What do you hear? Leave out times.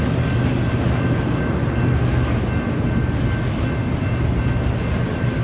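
Cars of a BNSF double-stack container train rolling past.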